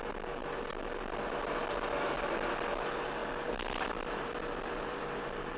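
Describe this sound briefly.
Engine and road noise inside a truck cab cruising at highway speed: a steady drone with a constant hum.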